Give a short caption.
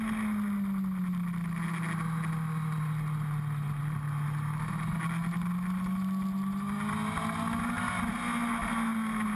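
Honda CBR1000RR inline-four sportbike engine under hard riding on track, its pitch rising and falling in long slow sweeps as the rider goes on and off the throttle.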